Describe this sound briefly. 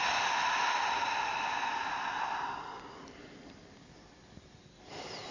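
A woman breathing deeply: a breath in.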